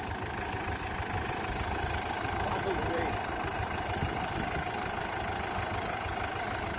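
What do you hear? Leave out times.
Mahindra Arjun Novo tractor's diesel engine running steadily under load while it pulls a spring-tine cultivator through the soil.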